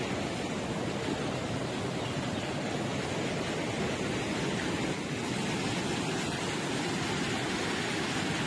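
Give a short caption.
Fast-flowing muddy floodwater rushing past, a steady loud wash of water noise.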